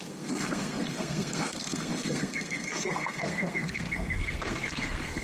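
A hooked flathead splashing at the surface beside the boat, with rod and boat handling knocks, then a fast, even run of ticks from about halfway through, and a low wind rumble on the microphone in the last couple of seconds.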